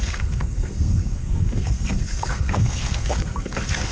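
Kayak on choppy sea: wind buffeting the microphone as a steady low rumble, with water lapping against the hull in irregular small splashes and knocks.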